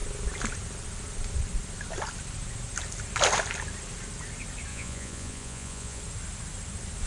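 Outdoor ambience: a steady low rumble under a thin, steady high hum, broken by a few short noises, the largest about three seconds in.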